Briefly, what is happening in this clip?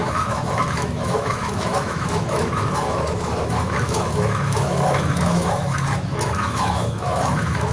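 A coil whisk stirring briskly in a metal saucepan of hot tea, a rhythmic swishing with the wire scraping against the pan, as agar-agar powder is whisked in to dissolve.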